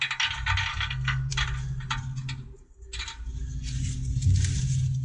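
Quick light metallic clicking and rattling as a steel plug tap is set into the threaded exhaust-pipe sensor bung and started by hand. This is followed by a softer rustling noise of gloved hands working close by.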